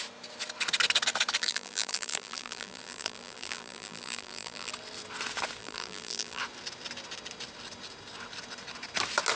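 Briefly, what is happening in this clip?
Scissors cutting a thin pale leather sheet, faint.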